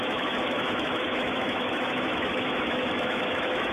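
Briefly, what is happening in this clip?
John Deere 9500 combine running close by: a loud, steady diesel engine and machinery drone with a constant hum under it.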